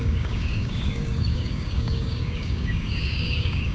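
Outdoor ambience: scattered small bird chirps over a steady low rumble.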